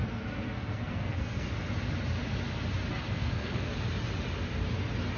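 Car wash high-pressure spray nozzles, running at about 800 psi, blasting water onto a car as a steady hiss over a constant low machinery hum.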